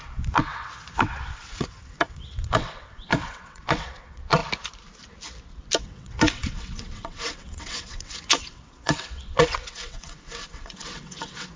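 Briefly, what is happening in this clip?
Hatchet chopping into a thin standing tree trunk.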